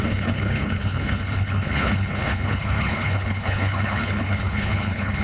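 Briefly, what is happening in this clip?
Firefighting airplane's engine droning steadily in flight, with air rushing past a microphone mounted under the wing.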